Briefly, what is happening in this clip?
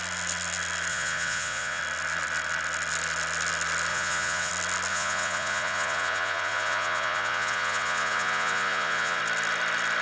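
Honda CBR125R's 125 cc single-cylinder four-stroke engine running while riding at road speed, its pitch dipping and rising a few times with the throttle, over steady wind and road noise.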